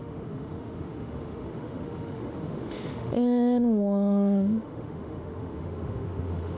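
A woman's audible breath: a short inhale about three seconds in, then one long voiced exhale held for about a second and a half, slightly falling in pitch. Under it is a steady rushing noise from outside that slowly grows louder.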